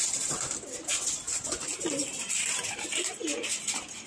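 Domestic pigeons cooing, several short low rolling coos in the middle stretch, with scattered sharp clicks around them.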